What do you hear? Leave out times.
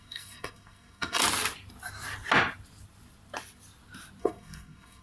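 Bread dough being rolled out by hand on a wooden board: soft rubbing broken by a few sharp wooden knocks at irregular intervals.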